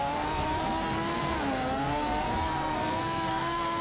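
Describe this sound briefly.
Emax Tinyhawk 2 Freestyle micro FPV quadcopter's brushless motors whining in flight, the pitch rising and falling with throttle.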